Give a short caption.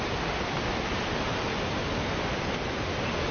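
Tsunami floodwater rushing through a wrecked town, a loud steady roar of churning water carrying debris.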